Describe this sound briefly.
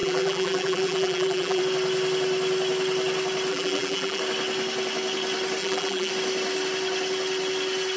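Electric-motor-driven line-boring bar turning in the cast-iron bearing bore of a windmill head, taking a rough cut: a steady machine hum with a strong constant tone.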